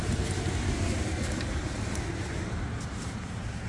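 A car passing on the street: a low rumble of engine and tyres that swells about a second in and then slowly fades.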